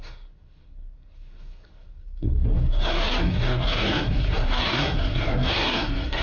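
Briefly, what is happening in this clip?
Sharp hand plane shaving a plywood edge down flush with the chine, in quick repeated strokes, each with a high, ringing hiss.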